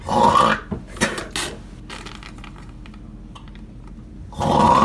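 Spitting noises from a ventriloquist figure's spit gag: a spluttering burst just after the start and a longer, louder one near the end, with a couple of short puffs and faint clicks between.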